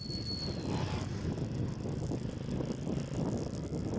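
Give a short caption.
Small motorcycle engine running steadily while riding, with wind and road noise, heard from on the moving vehicle.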